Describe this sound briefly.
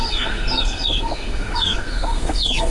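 Rural village ambience of animal and bird calls.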